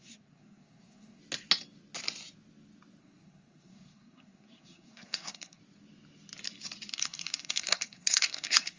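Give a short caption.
Pokémon trading cards being handled, with a few sharp card snaps and flicks spread apart.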